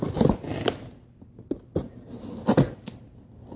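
Hands handling cardboard and plastic packaging in a box: a series of separate short rustles and light knocks, with quiet gaps between them.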